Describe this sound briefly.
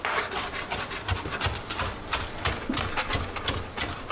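Knife chopping rosemary on a plastic cutting board.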